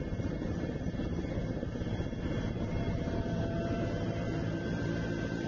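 Helicopter rotor and turbine engine running steadily, heard loud from aboard the aircraft, with a few thin steady whining tones over a dense drone.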